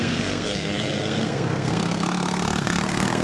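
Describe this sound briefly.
Several classic motocross bikes racing past, their engines revving up and down in pitch as they accelerate, shift and pass one another.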